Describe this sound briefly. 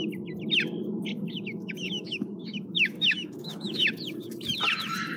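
Young chickens peeping: a rapid, overlapping string of short, high peeps that fall in pitch.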